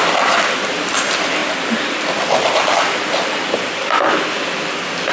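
Kitchen knife cutting the rind and spikes off a pineapple on a chopping board: a series of short cuts and taps on the board, the loudest about four seconds in.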